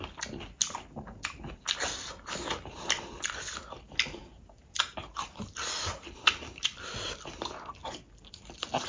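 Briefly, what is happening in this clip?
A person biting and chewing spicy chicken lollipops in gravy, tearing the meat off the bone by mouth: many irregular sharp clicks of bites among the chewing.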